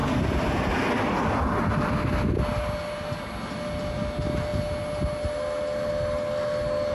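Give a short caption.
The electric hydraulic pump motor of a JLG 10RS electric scissor lift whines steadily as the platform is raised.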